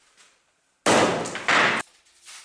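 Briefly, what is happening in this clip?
Splitting axe striking a log on a chopping block.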